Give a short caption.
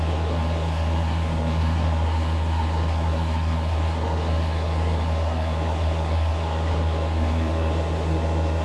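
Cabin noise of a Cessna 172 in cruise flight: the piston engine and propeller make a loud, steady drone with a deep hum and a few steady higher tones, holding an even pitch.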